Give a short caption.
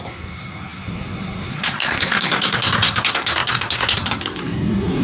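Aerosol spray-paint can shaken hard.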